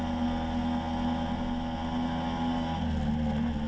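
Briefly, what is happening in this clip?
Scooter engine running steadily at speed while climbing a mountain road, heard up close with road and wind noise.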